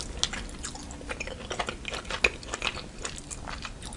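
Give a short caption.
Close-miked chewing and biting of cheesy lasagna: wet mouth sounds with many sharp clicks and smacks.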